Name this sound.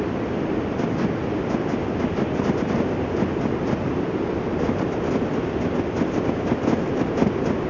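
animal calls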